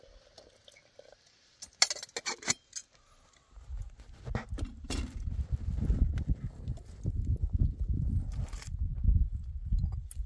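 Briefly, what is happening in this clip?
Metal kettle and teapot clinking several times.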